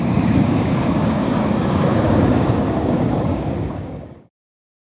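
Steady rush of water, cutting off abruptly near the end.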